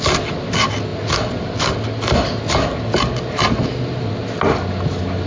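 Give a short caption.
Kitchen knife chopping onion on a wooden cutting board.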